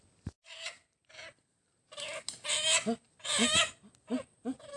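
Chickens clucking and squawking: loud squawks around two and a half to three and a half seconds in, then a run of short clucks about two or three a second. A sharp knock comes about half a second in.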